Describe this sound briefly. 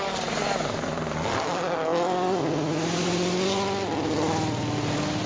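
World Rally cars, a Citroën C4 WRC among them, driven flat out on gravel. Their engines rev hard, the pitch climbing and dropping with each gear change as the cars pass.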